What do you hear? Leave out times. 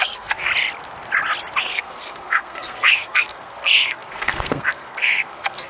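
A flock of European starlings giving harsh, squawky calls while feeding: many short calls in quick, irregular succession.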